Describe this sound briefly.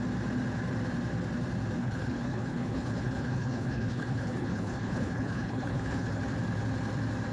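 Jelcz 272MEX bus's Škoda 706 RT six-cylinder diesel engine running under way, heard from inside the passenger cabin, with a steady whine above the engine note.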